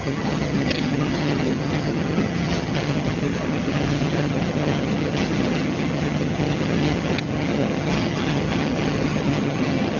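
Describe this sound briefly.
New York City subway J train running across the Williamsburg Bridge, heard from inside the car: a loud, steady rumble of wheels on rail, with scattered clicks and clacks from the track.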